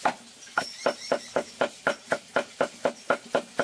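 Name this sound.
knife chopping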